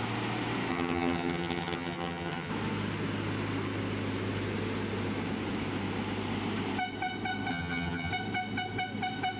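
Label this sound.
truck engine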